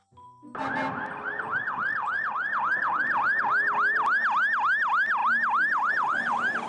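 Fire engine siren in a fast yelp, its pitch sweeping up and down about three times a second, starting about a second in, over engine and road noise.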